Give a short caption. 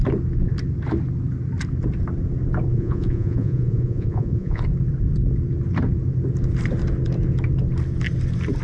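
Steady low hum of a boat's electric trolling motor holding position.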